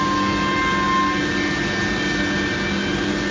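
CNC wood router running, its 6 kW HSD spindle machining a panel on the vacuum table: a steady, loud machine drone with several held tones. A brief high swish comes just after the start.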